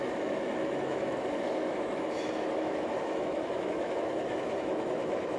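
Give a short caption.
Hydraulic pump unit running steadily to clamp the mold on a Pascal TYA hydraulic mold clamp.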